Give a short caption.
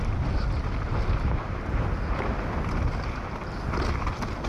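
Wind buffeting the helmet camera's microphone over the constant rattle and crunch of a downhill mountain bike rolling fast over a rough, rocky trail: tyres on gravel and stone, with chain and frame clattering.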